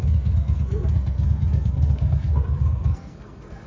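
Loud, steady low rumble with faint voices over it, cutting off abruptly about three seconds in.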